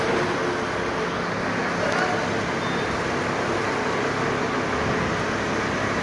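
Truck-mounted crane's engine running steadily, a constant hum with a faint steady whine, as it powers the lifting boom.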